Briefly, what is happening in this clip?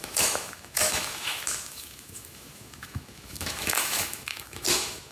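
Hands squishing, pressing and stretching a large batch of fluffy slime with small beads mixed through it, giving sharp wet clicks and pops that come in runs with quieter spells between them.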